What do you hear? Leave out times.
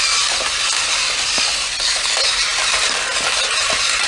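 Two battery-powered remote-control MMA fighter toys spinning on their plastic wheeled bases across a tile floor: a steady, rattling whir of small motors and wheels, with frequent small plastic clicks.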